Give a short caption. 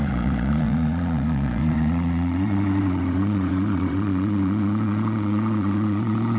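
McLaren P1's twin-turbo V8 running at low revs.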